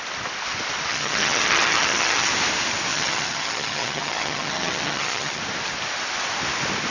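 Waves washing on a stone-lined shore, with wind buffeting the microphone; the rush swells about one and a half seconds in and again near the end.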